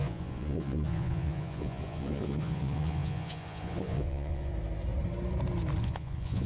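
Car tyre crushing objects, played backwards, with scattered cracks and crunches over a car engine running. Near the end comes a dense crackling of crushed cardboard snack cans.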